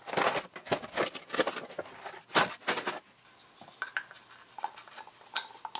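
Cardboard box and clear plastic insert rustling and crinkling as a vinyl Funko Pop figure is taken out, then a few light clicks and taps as the figure is handled.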